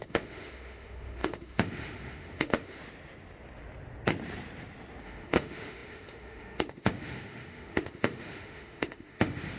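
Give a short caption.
A 36-shot firework cake firing its shells in sequence, each going off as a sharp bang, often in close pairs.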